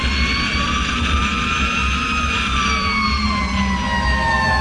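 Fire truck siren sounding while the truck drives: a long tone that rises slightly and then slowly falls in pitch, over the steady low rumble of the truck's engine and road noise.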